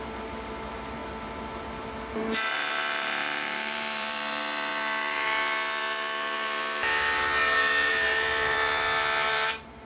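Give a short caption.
A few light clicks and two sharp wooden knocks as boards are handled.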